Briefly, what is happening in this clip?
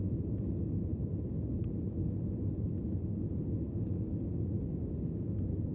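Airliner engine noise during takeoff and climb, heard from inside the passenger cabin: a loud, steady low rumble.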